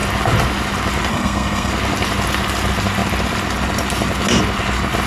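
Chicken and diced vegetables sizzling faintly and steadily in a stainless steel pan, with one sharp knock of a utensil on the pan near the end.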